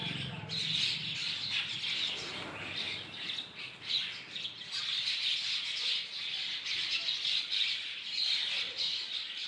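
A large flock of starlings calling all at once while feeding on the ground: a dense, unbroken chatter of squawks and chirps.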